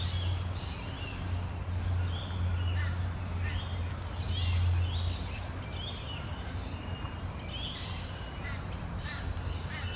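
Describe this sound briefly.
Many birds calling and chirping.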